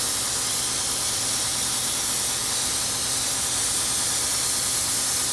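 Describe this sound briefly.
Steady hiss of a Craftsman air spray gun spraying thinned white pre-catalyzed lacquer onto a maple cabinet door, with the air valve choked nearly shut for shading.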